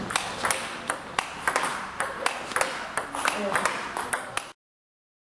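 Table tennis rally against a returnboard: sharp clicks of the celluloid ball on bat, table and board, about three a second. The sound stops abruptly about a second before the end.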